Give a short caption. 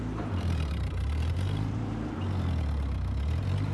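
Ford 8N tractor's four-cylinder flathead engine running.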